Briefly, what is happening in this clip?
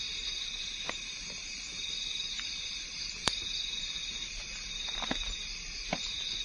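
Steady chorus of night insects.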